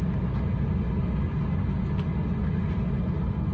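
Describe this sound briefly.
Steady low rumble inside the cabin of an Embraer 195 airliner, its engines and airflow running through final approach and onto the runway.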